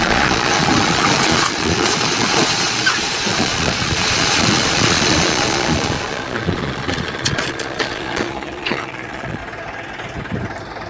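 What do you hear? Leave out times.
Diesel engines of heavy earthmoving machinery running.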